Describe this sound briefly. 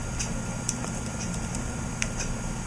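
Scattered small clicks and taps from two budgerigars moving about in their wire cage.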